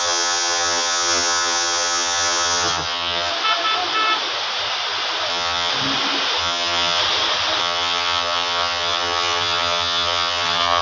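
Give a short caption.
Heavy rain falling steadily, a dense even hiss of a downpour on a street.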